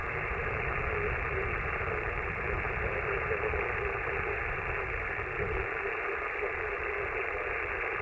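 Steady static from an HF transceiver's speaker tuned to an empty 40-meter sideband channel, the hiss cut off above the receiver's voice filter, with a faint wavering tone in the noise and a low rumble underneath: the band is quiet, with no station answering the call.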